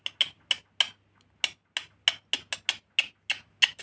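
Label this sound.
lorikeet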